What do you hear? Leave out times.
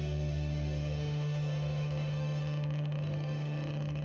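Lo-fi rock track's instrumental passage: a dense, steady wall of distorted noise over a held low drone.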